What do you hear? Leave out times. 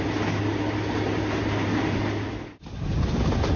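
Passenger train running along the track, heard from beside the carriages: a steady rolling rumble of wheels on rail with a clickety-clack of rail joints.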